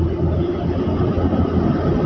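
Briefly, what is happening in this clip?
Car engine and tyre noise heard from inside the cabin while climbing a winding mountain road.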